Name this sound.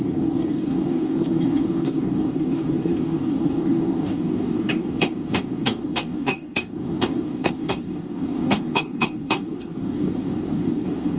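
hammer on anvil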